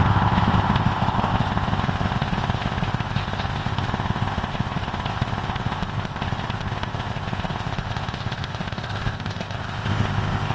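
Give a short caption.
Grillo G110 two-wheel walk-behind tractor's engine running steadily under load as the tractor pushes a buck rake through cut hay.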